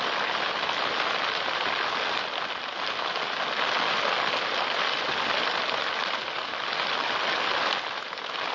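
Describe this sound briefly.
Heavy rain falling steadily.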